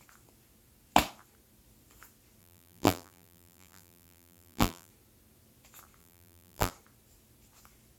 Sound effects > Objects / House appliances
SPRTField-Samsung Galaxy Smartphone, MCU Baseball, Catch with Mitt Nicholas Judy TDC
A baseball being catched with a mitt.
ball, baseball, catch, foley, mitt, Phone-recording